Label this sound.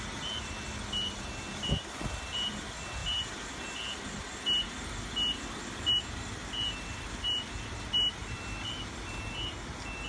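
forklift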